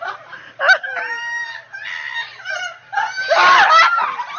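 People shrieking and laughing, with a sharp scream about half a second in and the loudest burst of screaming around three and a half seconds in.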